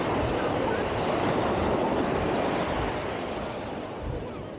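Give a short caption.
Surf washing on a sandy beach, with wind rumbling on the microphone.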